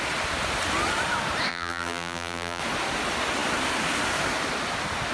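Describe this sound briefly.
Small waves breaking and washing on a Lake Michigan beach.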